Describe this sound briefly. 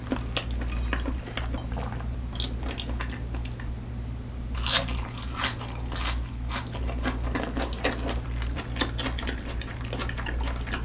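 Close-miked eating sounds: chewing salmon and sushi, with chopsticks clicking against plates and a sauce cup.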